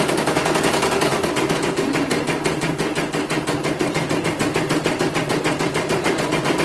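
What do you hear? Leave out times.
CNY portable home embroidery machine stitching a design: a fast, even clatter of the needle going up and down while the hoop carriage shifts the fabric.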